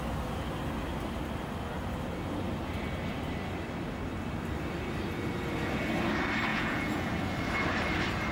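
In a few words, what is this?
jet engine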